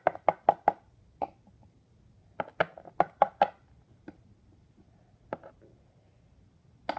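Small plastic toy figures tapped on a wooden tabletop as they are hopped along: two quick runs of about five sharp taps a second, then a few single taps.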